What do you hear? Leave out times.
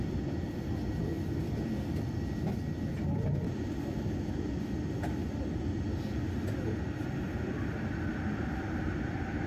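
Yongin EverLine light-metro train running with a steady rumble on its elevated track.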